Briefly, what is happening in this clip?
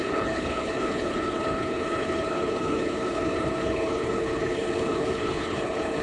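Airbus A320neo's twin CFM LEAP-1A turbofans running at taxi thrust: a steady jet whine made of several held tones over a rushing noise.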